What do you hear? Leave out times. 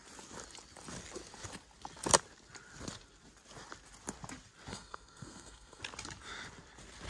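Footsteps of people hiking over a forest floor of dry twigs, deadfall and low brush, an irregular run of crunches and knocks.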